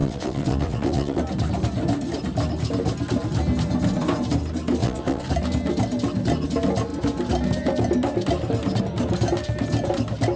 Ville-Marie, Montreal, QC, Canada - Famous tam-tam sunday at Mont-Royal
Famous tam-tam sunday at Mont-Royal
REC: Zoon H4N
Montréal, QC, Canada, 22 May, ~03:00